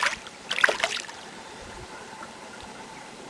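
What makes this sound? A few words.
splash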